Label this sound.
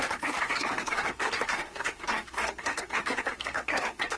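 applause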